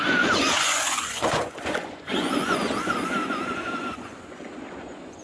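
Electric RC truck running at speed over gravel, its motor whining. A sharp knock comes about one and a half seconds in as it lands, then the motor whines again and cuts off at about four seconds.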